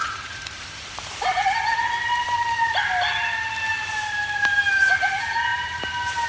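Coyote howl call used to draw in coyotes: one long howl that swoops up about one and a half seconds in, holds high and slowly slides down in pitch, after the fading tail of a previous howl at the start.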